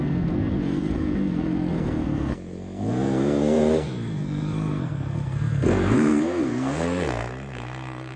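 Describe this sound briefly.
Dirt bike engine revving hard over and over, its pitch climbing and dropping with each throttle change and gear shift on a motocross track.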